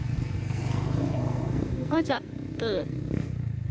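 An engine running steadily, a low even hum with a faint swell about a second in; a woman's voice says a few words in the second half.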